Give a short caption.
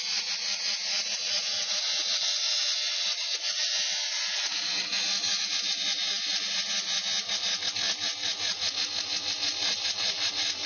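High-voltage transformer driving a Jacob's ladder.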